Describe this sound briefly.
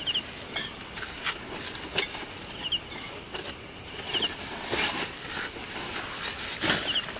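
Crickets chirping on a night hillside.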